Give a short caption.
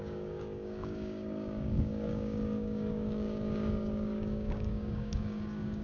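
Radio-controlled ONDA aerobatic model plane's motor and propeller droning in flight.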